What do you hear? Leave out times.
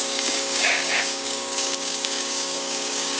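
Pressure washer running, its jet hissing against a whole mutton snapper to knock the scales off, over a steady pump hum.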